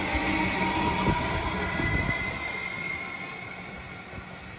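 Comeng electric suburban train running past along the platform, a loud rumble with a rising high whine, then fading away about two and a half seconds in as the last car clears.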